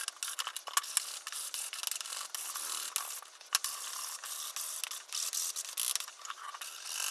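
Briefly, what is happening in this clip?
Scattered sharp knocks and clicks as wooden and metal jig parts are handled.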